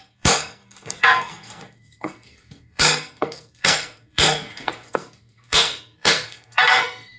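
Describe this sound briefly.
Hammer blows on the spine of a knife, driving the blade into the edge of a wooden board.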